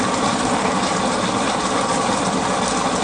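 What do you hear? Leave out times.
Pork and onions frying in a pan on an induction hob: a steady sizzle over a constant mechanical hum.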